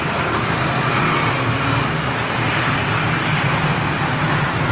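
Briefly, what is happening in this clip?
A cordless drill runs steadily, spinning a valve against its seat in a motorcycle cylinder head to lap it in with grinding compound. The valve face grinds against the seat under the drill's whir.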